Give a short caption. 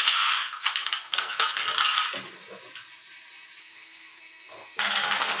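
LEGO GBC screw lift built from STUNTZ helix parts, turned by a small electric motor, with small plastic balls clattering and rattling against the plastic as they are scooped, carried and dropped into a plastic bin.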